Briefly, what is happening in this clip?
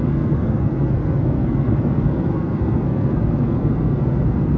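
Steady low rumble of a jet airliner's engines and rushing airflow, heard inside the passenger cabin in cruise flight.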